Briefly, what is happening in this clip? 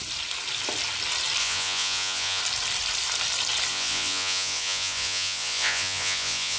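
Dried prawns sizzling steadily as they fry in hot oil in a kadai, the stage where they are browned before the garlic goes in.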